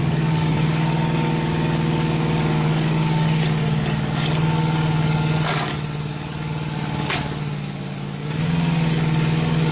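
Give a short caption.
Hanix mini excavator's engine running steadily while it digs.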